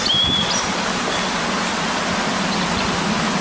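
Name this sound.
redstart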